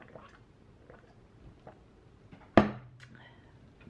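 Soft gulping and swallowing of water from a drinking glass, a few faint clicks, then about three seconds in a glass tumbler is set down on the table with one sharp knock and a brief low ring.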